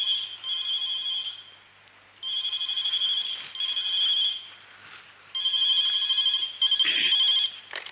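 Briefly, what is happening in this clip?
Landline telephone ringing in a double-ring cadence.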